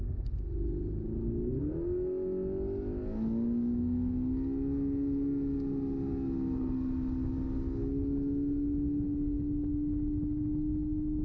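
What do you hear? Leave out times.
Boat's outboard motor running under way with wind rush.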